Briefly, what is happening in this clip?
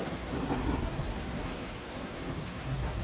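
A heavy tropical downpour that starts abruptly.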